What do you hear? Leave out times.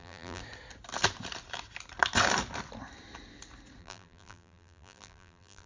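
Trading-card pack wrapper crinkling and tearing as the pack is opened by hand, in two bursts.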